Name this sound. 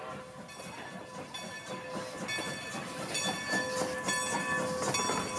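steam locomotive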